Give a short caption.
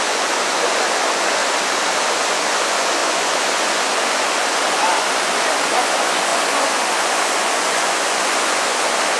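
Jōren Falls and its rocky stream: a steady rush of falling and flowing water.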